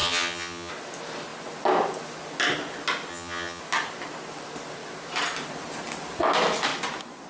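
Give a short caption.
A hardcover sketchbook and drawing supplies (ink bottle, paintbrushes, pencil) being set down on a table one after another: about eight separate knocks and taps.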